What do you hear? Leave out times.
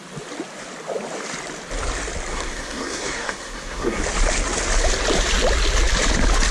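Shallow river water running and splashing around a wading angler, with scattered splashes from a hooked steelhead thrashing at the surface.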